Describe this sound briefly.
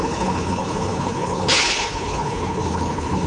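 Steady machine hum with a held tone in a workshop, with a few light clicks.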